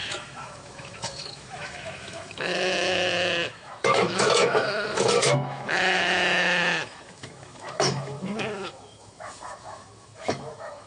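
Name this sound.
sheep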